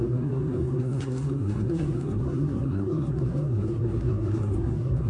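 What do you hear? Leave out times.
Rally car's engine running at steady revs, with tyre and road noise from a dirt road, heard from inside the cabin.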